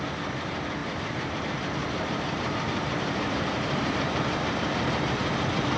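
Mecof 40C radial drill's motorised arm-elevating drive running steadily as the arm is lowered on the column, growing slightly louder.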